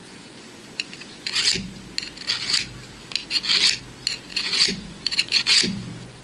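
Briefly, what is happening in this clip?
Steel kitchen knife blade drawn again and again through a Baco Sharpix tungsten-carbide pull-through sharpener, each pass a short scraping rasp.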